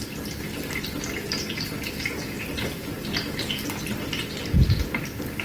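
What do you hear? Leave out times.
Garlic cloves frying gently in oil in a pan: a light sizzle with scattered small pops and crackles.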